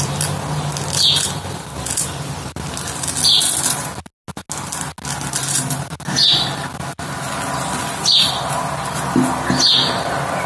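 Kamisori (Japanese straight razor) scraping through lathered stubble in short, crisp strokes, about one every second or two.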